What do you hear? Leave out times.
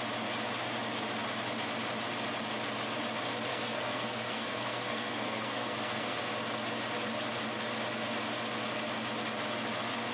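Metal lathe running steadily while a freshly sharpened 1/4-inch twist drill cuts into the spinning workpiece: a constant motor hum under the noise of the cut. The drill is throwing two spiral chips, the test of an evenly ground point.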